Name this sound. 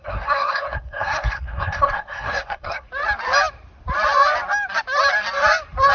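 bird flock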